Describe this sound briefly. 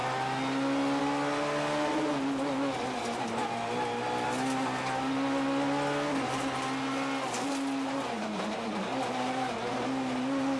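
Peugeot 206 S1600 rally car's 1.6-litre four-cylinder engine heard from inside the cabin, revving up and dropping back again and again as the car is driven hard through bends. A few sharp cracks cut through it now and then.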